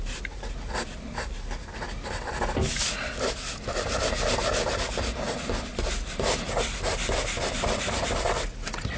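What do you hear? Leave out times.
Graphite pencil scratching on sketchpad paper in many short, quick strokes.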